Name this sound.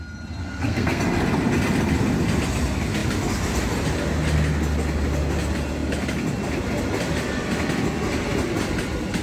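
train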